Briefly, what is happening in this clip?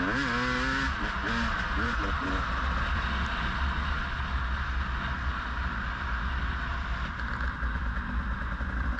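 Dirt bike engine running under load on a trail ride, its pitch rising in several quick revs as the throttle is opened, over a steady rushing noise.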